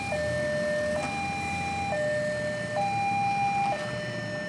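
Railroad level-crossing warning alarm sounding a two-tone hi-lo signal, switching between a higher and a lower tone a little less than once a second, over a low rumble.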